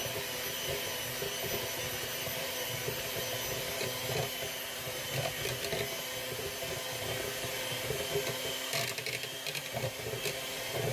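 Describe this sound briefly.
Electric hand mixer running steadily at speed, its beaters whirring through a batter of creamed butter and eggs, with occasional short knocks.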